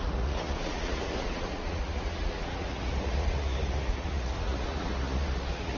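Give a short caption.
Sea waves washing in and splashing against the rocks of a jetty, a steady surf wash, with wind buffeting the microphone as a low rumble underneath.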